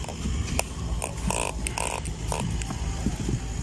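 Close handling noise as a freshly caught tilapia is held and unhooked: scattered small clicks and rustles over a low steady rumble, with two short grating sounds around the middle.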